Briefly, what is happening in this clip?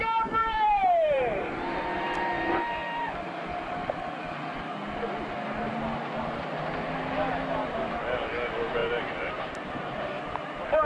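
A Chevrolet pickup's 350 V8 running as the truck drives into a mud pit and bogs down, stuck nose-first in the mud.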